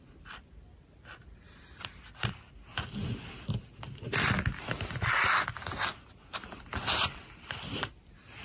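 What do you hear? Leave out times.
Hard plastic cases of TDK clip-on ferrite cores being handled, slid and set down on a work mat.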